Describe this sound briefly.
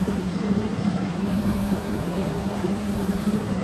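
Continuous rotary drum carbonization furnace line running under test: a steady, loud mechanical drone with a strong low hum from its drive and blower machinery.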